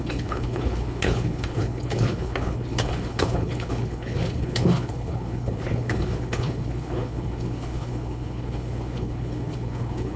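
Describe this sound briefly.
A wire whisk clinking and scraping against a glass mixing bowl in irregular taps as chocolate chips are stirred into batter.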